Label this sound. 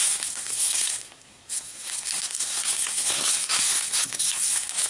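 paper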